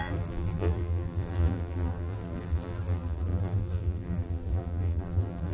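Glassware clinking once, sharply, about a third of half a second in as it is handled among dishes in a cardboard box, with a short ringing tail. A few faint knocks of dishes follow over a steady low background hum.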